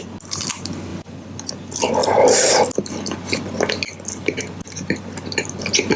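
Close-miked chewing of green-apple bubble gum, with many small wet mouth clicks. A louder, longer crunching burst of about a second comes around one and a half seconds in.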